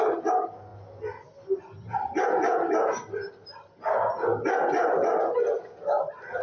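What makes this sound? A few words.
dog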